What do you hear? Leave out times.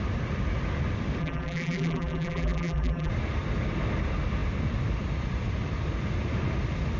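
Steady road noise inside a moving car at highway speed: a constant low rumble of tyres and engine.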